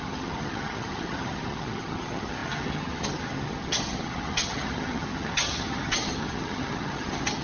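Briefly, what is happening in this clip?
Steady running hum of a caramel popcorn drum and cooling conveyor line.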